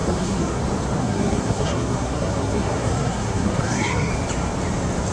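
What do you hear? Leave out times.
A few short bird calls over a steady low rumble.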